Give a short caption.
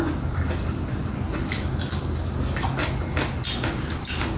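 A person eating with her fingers: quiet chewing and mouth smacks.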